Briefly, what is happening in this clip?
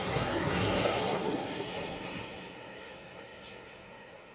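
Freight train wagons passing at speed over the crossing, a loud steady rumble and clatter of wheels on rail.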